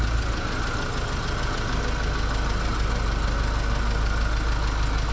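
BMW E30 Touring's engine idling steadily while the car is slowly manoeuvred across the workshop floor.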